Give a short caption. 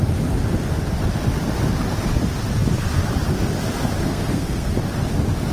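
Small sea waves breaking at the shoreline, with foamy wash running up and back over the sand in a steady surf sound.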